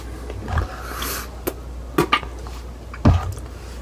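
A tin of snuff being handled: a few soft clicks and taps, with a brief rustle about a second in.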